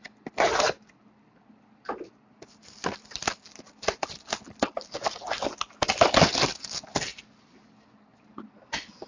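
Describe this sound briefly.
Plastic shrink wrap being torn and crinkled off a box of trading cards.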